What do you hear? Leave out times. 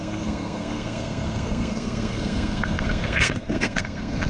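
Personal watercraft (jet ski) engine running steadily at low speed with a low hum.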